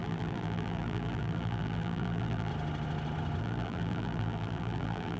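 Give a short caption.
Titan Tornado ultralight's engine and propeller, starting up and running steadily at idle.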